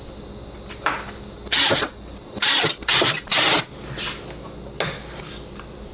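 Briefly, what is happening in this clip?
Irregular knocks and short scraping sounds of wooden jig parts and clamps being handled and set down on a table saw and workbench.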